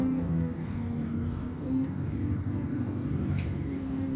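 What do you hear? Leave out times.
Interior noise of the diesel double-decker bus E213 under way.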